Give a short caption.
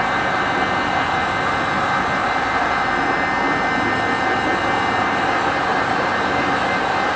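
Electric heat gun blowing steadily, shrinking heat-shrink tubing over a crimped wire end.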